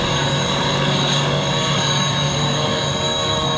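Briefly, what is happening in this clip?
A steady engine-like drone with several constant hum tones, holding an even level and pitch throughout.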